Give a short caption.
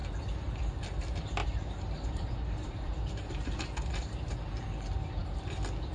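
A kitten chewing dry cat food, its crunching heard as scattered, irregular sharp clicks over a steady low background rumble.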